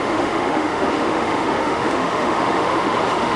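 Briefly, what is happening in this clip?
Large-scale model train cars rolling along metal track on an elevated steel structure: a steady rolling rumble with a hum of wheels on rail.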